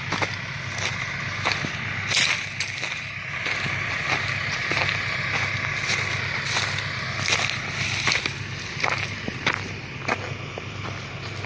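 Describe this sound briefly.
Footsteps on dry soil and stubble: an uneven string of small crunches and clicks, over a steady low hum.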